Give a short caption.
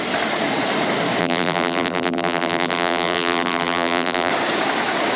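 Southern Class 377 Electrostar multiple-unit train passing close by at speed.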